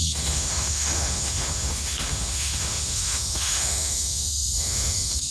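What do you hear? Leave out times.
Steady high buzzing of an insect chorus over a low rumble, with faint footsteps on the trail.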